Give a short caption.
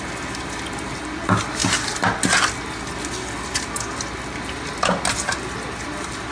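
Raw seasoned rib pieces being rubbed by hand and shifted about in a stainless steel sink.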